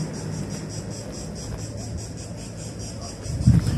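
Crickets chirping in a fast, even pulsing rhythm, with a faint low hum beneath.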